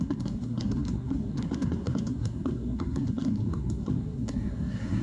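Buttons on a TI-83 Plus graphing calculator keypad being pressed to type in numbers: a run of quick, irregular small clicks.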